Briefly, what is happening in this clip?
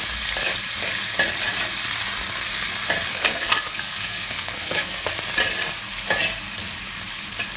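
Chopped onions, dried red chillies and curry leaves sizzling as they are sautéed in hot oil in a metal pan. A metal spoon stirring and scraping against the pan gives a steady hiss broken by many irregular sharp clicks.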